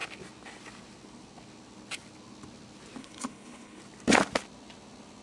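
Maltese puppies moving about and playing: scattered light knocks and taps, with a much louder double knock about four seconds in, over a faint steady hum.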